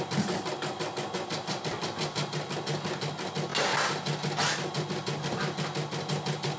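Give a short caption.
CNY E900 computerized embroidery machine stitching out a design, its needle running in a rapid, even rhythm.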